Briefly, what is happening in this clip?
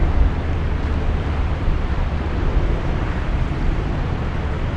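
Wind blowing across the microphone: a steady rushing noise with a low, gusty rumble that swells and drops.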